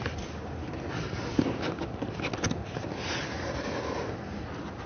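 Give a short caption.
A small pick tool prying and scraping at a car door's trim and rubber window seal, with scattered small clicks and taps as the pieces are pushed into line.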